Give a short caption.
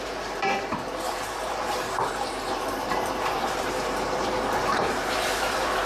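Squid strips sizzling steadily in olive oil in a stainless steel pot, stirred with a wooden spoon that knocks sharply against the pot several times.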